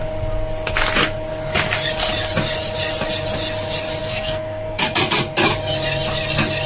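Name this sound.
whisk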